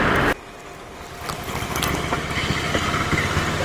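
Low steady road noise inside a moving taxi that cuts off abruptly about half a second in; after a moment of near silence a faint, steady low outdoor background rumble fades up and holds.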